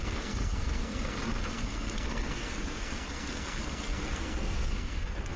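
Mountain bike tyres rolling over loose dirt, with wind rushing over the microphone as the bike rides a jump line. The rumble stays steady and heavy in the low end, with a few small clicks.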